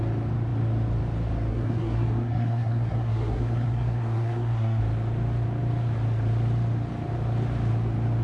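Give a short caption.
Wind and water rushing past a moving boat with a low steady engine hum.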